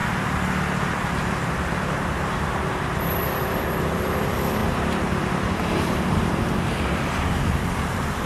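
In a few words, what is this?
light aircraft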